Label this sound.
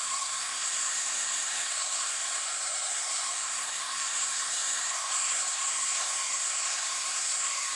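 hair dryer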